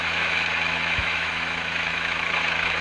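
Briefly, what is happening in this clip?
Helicopter hovering overhead, its rotor and turbine running steadily while it lifts a person on a short-haul line.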